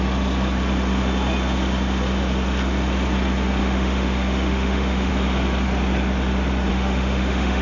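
Fire truck engine running at a steady speed, a loud, constant low drone with an unchanging hum.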